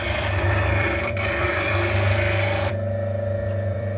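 A turning tool being ground on the aluminium oxide wheel of a bench grinder, a loud steady grinding hiss of steel on abrasive that throws sparks. About three seconds in the tool is lifted off and the grinding stops suddenly, leaving the grinder's motor running with a steady hum.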